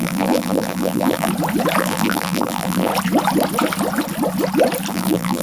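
Water bubbling steadily: a dense, continuous stream of bubbles, each a quick upward blip in pitch, over a low steady rumble.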